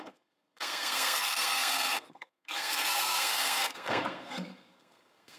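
DeWalt circular saw cutting half-inch plywood in three short runs, each about a second and a half, with brief gaps between them. A sharp knock about four seconds in ends the last cut, and the sound dies away.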